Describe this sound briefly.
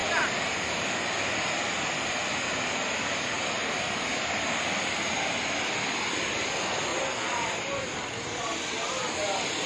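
Muddy floodwater rushing in a torrent and pouring over a washed-out road edge: a loud, steady rush of water.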